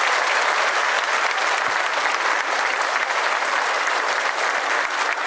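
Large crowd applauding, many hands clapping densely and steadily.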